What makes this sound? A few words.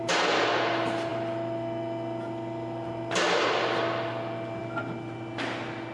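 impacts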